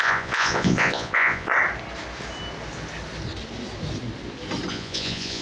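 Brief applause from a small group of people clapping, dying away about one and a half seconds in. It leaves lower room noise with faint voices.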